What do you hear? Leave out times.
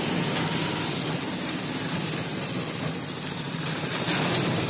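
Auto-rickshaw engine running steadily under way, a loud low drone mixed with road and wind noise, heard from inside the passenger compartment.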